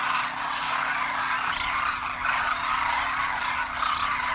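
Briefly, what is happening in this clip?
A large flock of demoiselle cranes calling all at once, a dense chorus of many overlapping calls that never lets up. A faint steady low hum runs beneath.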